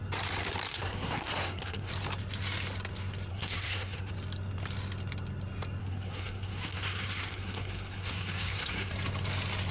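Paper burrito wrapper and paper takeout bag crinkling as they are handled, in irregular bursts, loudest about half a second in.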